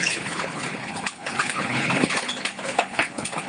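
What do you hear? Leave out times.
Cabin noise inside a Ryanair Boeing 737 at the gate: a steady hum with irregular clicks and knocks, and faint voices.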